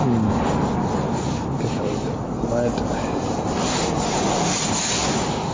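Sandpaper rubbed by hand back and forth over the steel bodywork of a 1974 Ford Cortina Mk3, wearing off a black guide coat. The strokes get louder and harsher toward the end.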